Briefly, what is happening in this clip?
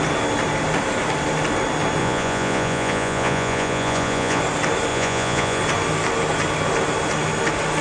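Food extruder and feeder machinery of a core-filling snack line running: a steady mechanical drone with a few fixed tones and a low hum that pulses irregularly.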